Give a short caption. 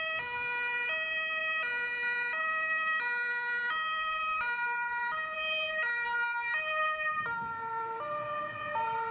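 German two-tone fire engine sirens sounding on an emergency run, the high and low notes alternating steadily.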